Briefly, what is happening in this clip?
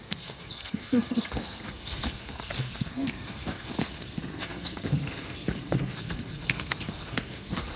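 A horse's hooves and a person's footsteps on sandy dirt as the horse is led at a walk: irregular soft thuds and scuffs.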